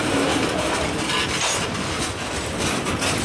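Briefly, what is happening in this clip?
Freight train of covered hopper cars rolling past: a steady rumble of steel wheels on the rails, with repeated clicks as the wheels cross rail joints.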